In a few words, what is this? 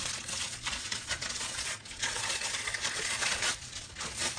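packaging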